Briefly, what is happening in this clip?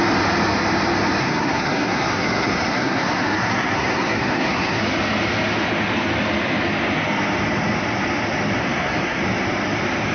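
New Holland T7200 tractor running steadily under load while driving a stone crusher through rock: a continuous engine and machinery drone with a high steady whine on top.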